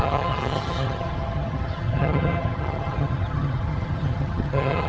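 An approaching train's locomotive horn sounding a multi-note chord in long blasts over a low rumble. The blasts ease in the middle and a stronger blast begins near the end.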